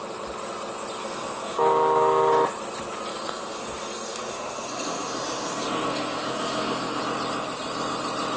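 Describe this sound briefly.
RC hydraulic wheel loader.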